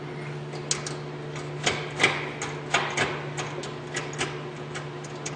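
Irregular light clicks and knocks of hand tools and small metal parts being worked at a car's shifter opening, several sharper knocks close together around the middle, over a steady low hum.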